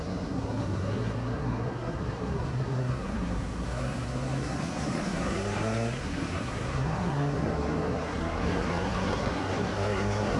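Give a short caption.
Motorcycle engine running under way on a wet road, with the hiss of tyres on the wet surface.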